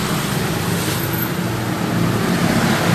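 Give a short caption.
Steady hum of a running motor vehicle engine, with its low pitch shifting slightly a couple of times and a few faint clicks.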